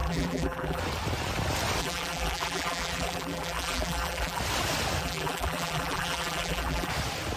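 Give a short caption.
Wind on the microphone and waves on the sea, with a floatplane's engine running as the ultralight taxis away across the water.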